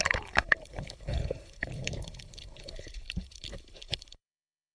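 Sea water splashing and gurgling around a diver's camera as it dips below the surface, with scattered knocks and clicks. The sound cuts off abruptly about four seconds in.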